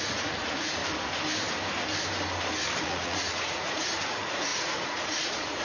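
Large colour laser copier-printer running while it prints: a steady mechanical run with a regular clacking about twice a second. A short thump comes near the end.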